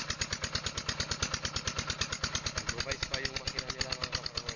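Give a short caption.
Small engine driving an irrigation water pump, running steadily with an even, fast firing beat, with water rushing from the pump outlet.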